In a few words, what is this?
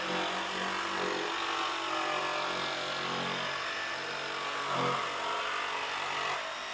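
jigsaw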